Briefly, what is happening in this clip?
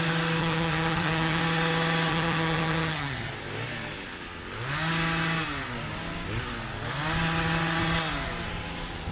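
Small petrol engine of a long-reach pole hedge trimmer idling.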